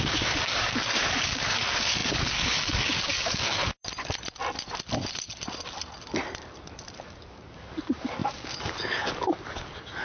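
Dry fallen leaves rustling steadily under a dog's paws for about four seconds; after a sudden cut, dogs whimpering, with a few short rising whines and yips.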